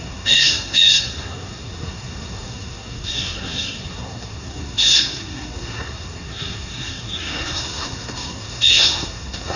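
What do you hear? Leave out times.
A bird calling in short, harsh notes, each a quick downward sweep.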